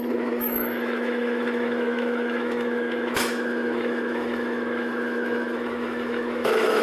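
Electric stand mixer running steadily, its paddle beating butter and powdered sugar into frosting: a constant motor hum with one sharp click a little past halfway, growing louder near the end.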